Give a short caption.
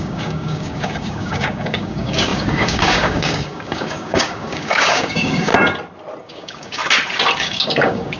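Allen key working the oil drain plug of a 5 HP Briggs and Stratton mower engine.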